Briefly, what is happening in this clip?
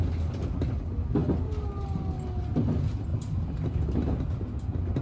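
Running noise inside a Nankai 1000-series electric train at speed: a steady low rumble with wheels clicking over rail joints.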